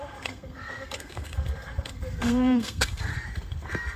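A bird calling outdoors, short calls repeated about every second and a half to two seconds, with one brief, louder vocal sound from a person about two and a half seconds in.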